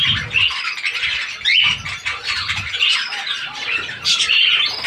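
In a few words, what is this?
birds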